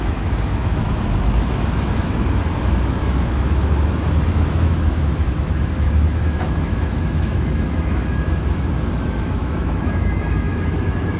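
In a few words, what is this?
siren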